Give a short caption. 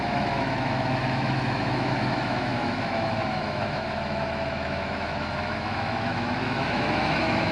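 Nissan Diesel V8 dump truck engine working as the truck drives through soft dirt, its pitch rising and falling with the throttle.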